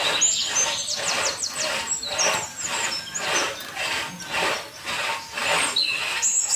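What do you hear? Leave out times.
Birds chirping and trilling.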